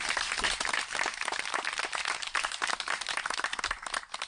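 A small crowd applauding with hand claps, the clapping thinning out and dying away near the end.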